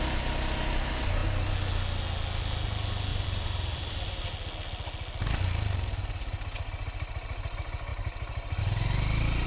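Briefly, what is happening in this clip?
Honda CB200X's air-cooled single-cylinder engine and exhaust on the move.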